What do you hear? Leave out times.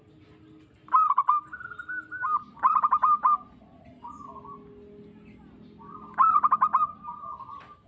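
Zebra dove cooing.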